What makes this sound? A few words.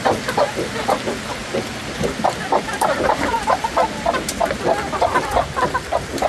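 chicken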